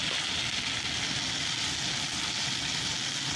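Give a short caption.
Ribeye steak sizzling steadily as it sears in hot, smoking canola oil in a cast iron pan.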